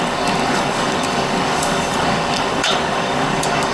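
A metal spoon clinks once against a stainless steel pot about three seconds in, over a steady low hum with faint small ticks.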